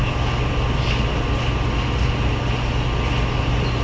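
Steady room tone of a large hall: a constant low hum with an even hiss, typical of the building's ventilation running.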